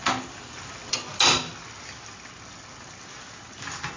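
Wontons frying in a pan of oil, a faint steady sizzle, with sharp clacks of metal tongs as the fried wontons are lifted out and set on a plate. The loudest clack comes about one and a half seconds in.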